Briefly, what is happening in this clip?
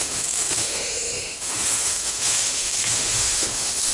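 Leafy willow branches rustling and crackling as they are handled, with irregular sharp snaps and clicks.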